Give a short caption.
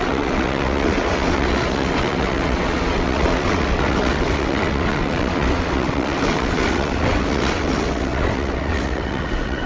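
New York City subway train running through an underground station.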